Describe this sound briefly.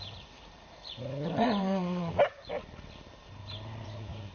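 Dogs growling at each other in play as they tug on a sock, with repeated low growls.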